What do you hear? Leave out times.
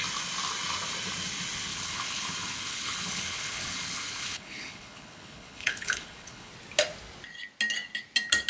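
Stovetop moka pot brewing.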